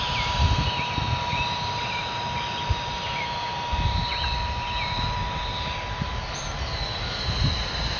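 Wind buffeting the microphone in uneven gusts, with the faint high whine of a 35 mm electric ducted-fan model jet flying at a distance, growing stronger near the end, and a few small bird chirps.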